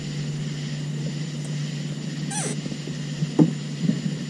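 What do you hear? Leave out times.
Knocks and clicks of fishing tackle being handled in a boat, over a steady low hum.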